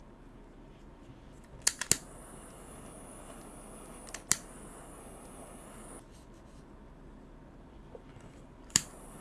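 A few short, sharp clicks of small hand tools being handled: three close together about one and a half seconds in, one about halfway, and one near the end, over a faint steady hiss.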